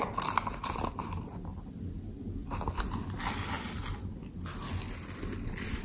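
Crackly, crunchy rustling of a pink plastic toy container being handled and its contents pressed into a bowl of foam clay and slime. It comes in three stretches, the first and loudest at the start.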